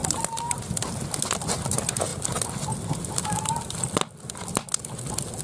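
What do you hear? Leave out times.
Wood fire crackling in an open fire pit, with irregular sharp pops and snaps.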